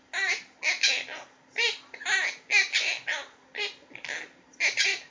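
Green pet parrot chattering in a run of short, speech-like syllables, about two a second, in its mimicking of talk and counting.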